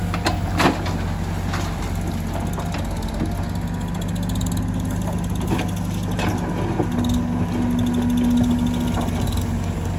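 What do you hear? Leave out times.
Diesel engine of a Case 770 backhoe loader running steadily while its backhoe arm digs and swings, with a few knocks of earth and stones.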